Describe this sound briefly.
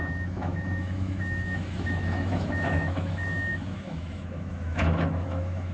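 Komatsu PC210 excavator's diesel engine running steadily under load as the bucket digs, with short bursts of clattering and scraping soil several times.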